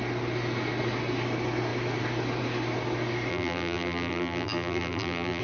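Steady mechanical hum of a household appliance, with two light clinks half a second apart near the end: a utensil touching the dish.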